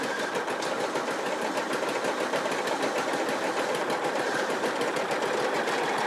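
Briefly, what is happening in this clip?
Magna Trac mini bulldozer's small petrol engine and V-belt drive running steadily, with a fast, even mechanical rhythm.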